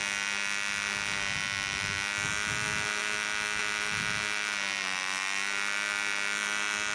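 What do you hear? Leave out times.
Clanford Clan 0.48 cc model diesel engine running steadily at a high, even pitch with a 7x4 nylon propeller.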